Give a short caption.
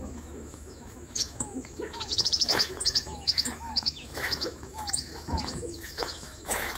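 Wild caatinga birds calling.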